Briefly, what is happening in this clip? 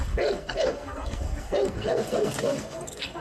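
Dog vocalizing in a series of short, low-pitched calls that come in quick clusters.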